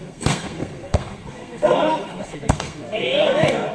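Volleyball smacked by players' hands in an outdoor rally: three sharp hits, about half a second in, just over a second in and near three seconds in, with players' voices calling out between them.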